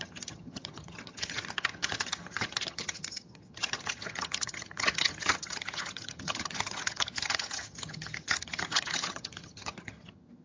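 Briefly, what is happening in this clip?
Foil wrapper of a surprise egg being peeled and crumpled by hand, crinkling and tearing in long stretches.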